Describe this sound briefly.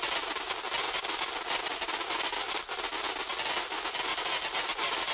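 Granular 'grain cloud' from the grainstretch~ external in Max/MSP: a drum loop frozen at zero playback speed, with many overlapping short grains at random positions blending into a steady, dense, hiss-like texture full of tiny clicks.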